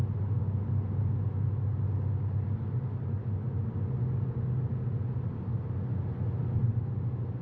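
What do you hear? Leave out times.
Steady low road and engine drone heard inside a car's cabin while driving on a motorway.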